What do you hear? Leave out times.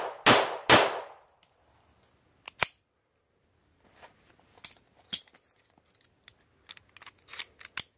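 A .380 Bersa Firestorm pistol firing remanufactured rounds.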